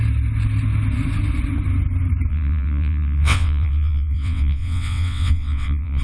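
Steady low rumble of a car being driven, engine and road noise picked up by a dashcam inside the car, with a single sharp click about three and a half seconds in.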